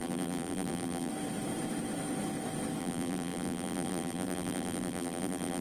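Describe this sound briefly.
Helicopter engine and rotor noise heard from inside the cabin in flight: a loud, steady drone with constant high whining tones over it.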